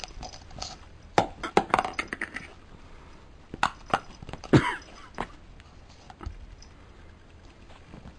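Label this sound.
handling noise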